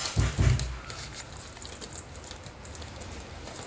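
Handling noise: a couple of dull low thumps about half a second in, then light scattered clicks and rustles of small items being moved about by hand.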